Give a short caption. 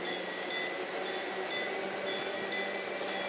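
Level-crossing warning bell ringing.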